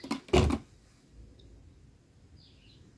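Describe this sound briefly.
Distilled water poured from a plastic bottle into a plastic funnel in a sealed lead-acid battery's cell vent, topping up a dried-out cell. The pouring is faint.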